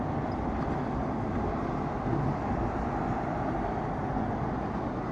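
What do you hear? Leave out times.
Steady city traffic noise: a continuous rumble and hiss with no distinct events.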